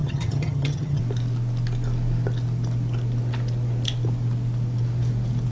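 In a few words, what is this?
paintbrush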